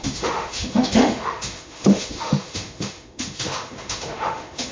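A dog whimpering and giving short barks, with one sharp, loud call about two seconds in.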